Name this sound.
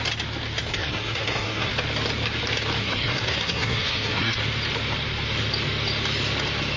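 pedal tractor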